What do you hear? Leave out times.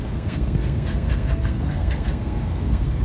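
Small paintbrush stroking gouache paint onto sketchbook paper: faint, repeated soft scratchy brushing over a low steady background hum.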